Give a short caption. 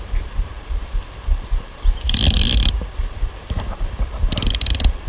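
Metal fishing pincers bouncing against a GoPro's plastic case as the angler moves: irregular clicks and knocks.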